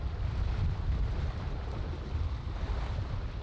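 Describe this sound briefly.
Wind buffeting the microphone in a heavy low rumble over the wash of rough surf, with the engines and spray of cabin cruisers running fast through the chop.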